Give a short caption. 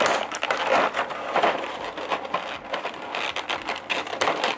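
Clear plastic blister tray being handled and flexed, crinkling and crackling with many small clicks.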